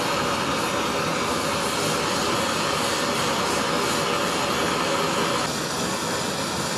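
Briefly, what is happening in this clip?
Handheld gas torch burning with a steady rushing hiss while it heats the copper pipe and brass hose bib joint for soldering.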